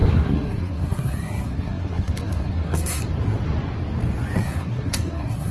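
Rubber squeegee dragging silkscreen ink across a stencil screen's mesh, a soft steady scraping over room noise, with two sharp clicks about two and a half and four and a half seconds in.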